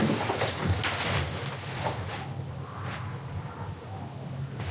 Rustling Fabric 2
textile, movement, rustle, rustling, clothing, moving, shirt, cloth